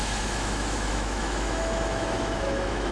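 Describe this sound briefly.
Locomotive standing at a station platform with its equipment running: a steady low hum under the noise of the trainshed.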